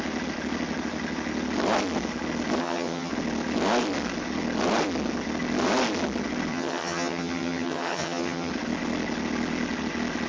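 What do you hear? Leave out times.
Kawasaki Ninja sport bike's engine running through an aftermarket slip-on silencer. The throttle is blipped repeatedly, so the revs rise and fall.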